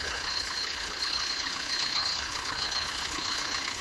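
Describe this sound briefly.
Maruti Suzuki Vitara Brezza's engine idling steadily.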